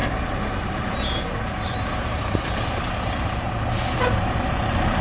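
Mack garbage truck with a McNeilus front-loader body running as it drives off slowly, its engine steady and low, with a short air-brake hiss about three and a half seconds in.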